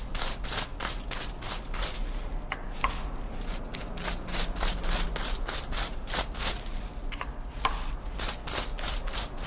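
Quick rhythmic scratching strokes, about four a second, of a stylist's tools working a section of hair against foil during foil highlighting. There is a short lull about six and a half seconds in.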